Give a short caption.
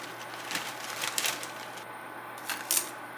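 Chef's knife chopping through kabocha squash on a wooden cutting board.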